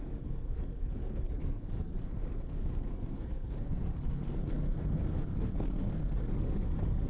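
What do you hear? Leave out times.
Wind rushing over the microphone of a Kawasaki motorcycle at road speed, with the engine running steadily underneath.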